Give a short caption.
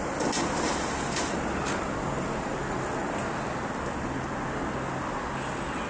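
Thin sheet metal clicking and clattering as a strip is handled and slid into the clamp of a manual sheet-metal folding brake.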